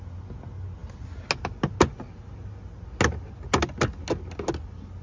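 Jeep Wrangler JL plastic dash trim clicking and knocking as it is handled and pried loose by hand, with a run of sharp, irregular clicks over a low steady hum.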